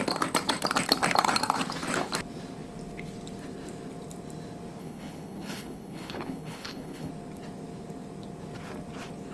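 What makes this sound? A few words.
spice grinder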